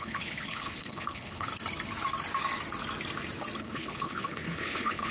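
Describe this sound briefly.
Aquarium filter running: a steady trickle and splash of water falling back into the tank, with a crackle of small drips throughout.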